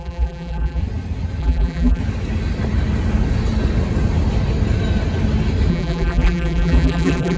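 Freight train of covered hopper cars rolling past at a grade crossing: a steady rumble of steel wheels on rail with clickety-clack and rattling. The deep engine sound of the trailing diesel locomotive fades over the first couple of seconds.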